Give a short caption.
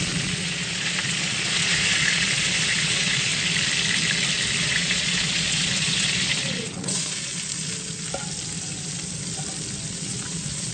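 Pieces of turmeric-coated red snapper shallow-frying in hot oil.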